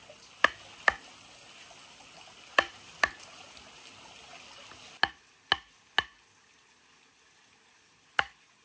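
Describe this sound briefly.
Wooden mallet striking a wooden-handled chisel cutting into a log.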